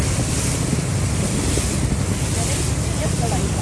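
Wind buffeting the microphone on a moving boat, over the steady running of the boat's motor and water rushing past the hull.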